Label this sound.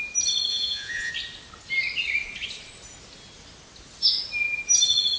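bird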